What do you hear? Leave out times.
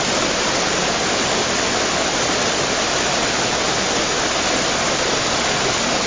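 Waterfall: water pouring and splashing in a steady, dense rush.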